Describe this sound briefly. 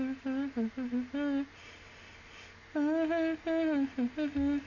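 A woman humming a tune with closed lips, in two phrases of short notes that step up and down in pitch.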